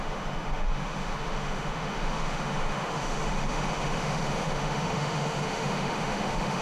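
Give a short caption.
John Deere 8370R tractor's six-cylinder diesel running steadily under load as it pulls a 6 m Claydon Hybrid seed drill, with the drill's tines and wheels working through the soil. The level and tone change abruptly a few times as the recording shifts between takes.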